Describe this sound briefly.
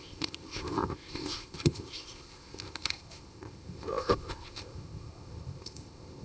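Handling noise as the camera is picked up and moved.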